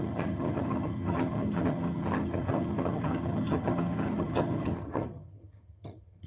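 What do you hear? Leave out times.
Grundig front-loading washing machine tumbling a coloured load during a 40 °C easy-care wash: the drum motor hums steadily while the wet laundry and water slosh and knock irregularly.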